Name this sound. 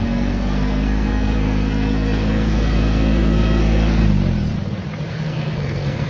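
tractor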